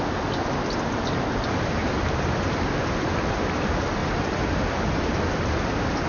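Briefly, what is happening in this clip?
Meltwater on a melting glacier: water trickling and running over and through the ice.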